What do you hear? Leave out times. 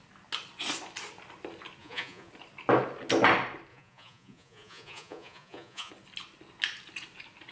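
Close-miked eating sounds: a person chewing seafood paella with scattered short clicks and snaps, and a utensil now and then clinking on a ceramic plate.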